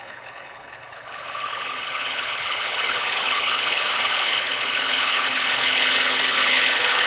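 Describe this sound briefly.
A 3/8-inch bowl gouge cutting the inside of a spinning wooden bowl blank on a lathe, hollowing the interior.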